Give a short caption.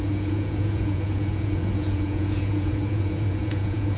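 A steady low hum, with a few faint scratches of a ballpoint pen writing on paper.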